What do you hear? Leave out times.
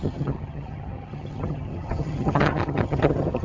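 Cars driving past close by, with wind buffeting the microphone.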